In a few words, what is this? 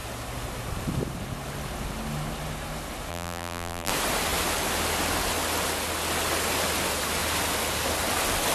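river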